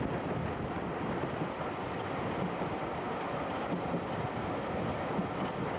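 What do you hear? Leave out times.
Electric multiple-unit passenger train running steadily along the line, heard from an open carriage window.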